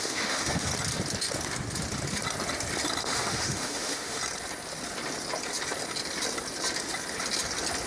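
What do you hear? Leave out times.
Forest ambience in a pine wood: a steady rustling hiss with many small crackles and ticks throughout.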